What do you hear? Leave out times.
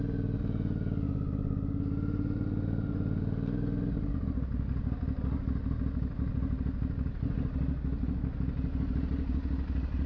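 Aprilia Dorsoduro 750's V-twin engine running steadily at low revs as the motorcycle rolls slowly along.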